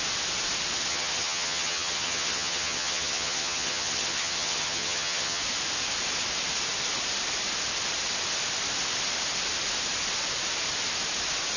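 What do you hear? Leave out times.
Loud, steady static hiss, like white noise, unchanging throughout with nothing else in it.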